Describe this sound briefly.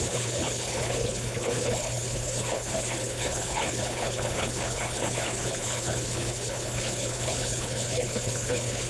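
Kitchen tap running steadily into a stainless steel sink while dishes are washed by hand.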